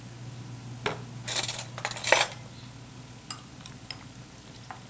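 A metal spoon clinking and scraping against a small ceramic bowl while sliced red onion is stirred into vinegar. There is one click about a second in, then two short flurries of clinks close together, then a few light ticks.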